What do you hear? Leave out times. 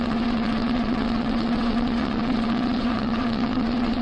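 Harley-Davidson V-twin motorcycles cruising at steady highway speed: an even engine drone with a constant hum, mixed with wind and road rush, the throttle held steady.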